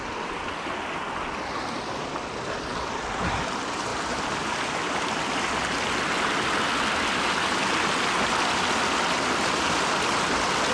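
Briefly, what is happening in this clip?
Creek water rushing over rocks in small rapids: a steady rush that grows louder as the camera nears the water.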